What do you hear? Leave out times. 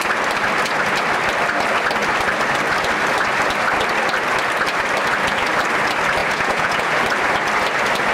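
Large audience applauding steadily, many hands clapping at once.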